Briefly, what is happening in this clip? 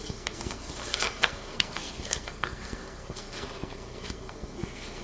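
Paper pages of a handmade junk journal being turned and handled, giving faint, irregular rustles and soft crinkles.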